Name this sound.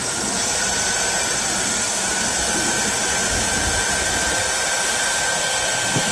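leaf blower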